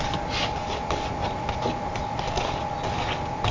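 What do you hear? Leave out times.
Cardstock being handled, folded and pressed by hand on a wooden table: scattered light taps, scratches and paper rustles, with a faint steady hum underneath.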